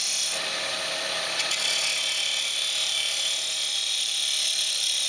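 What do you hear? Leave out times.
A bowl gouge with an Ellsworth grind cutting into spinning end grain on a wood lathe: a continuous scraping hiss of shavings being peeled off the inside of the hollow.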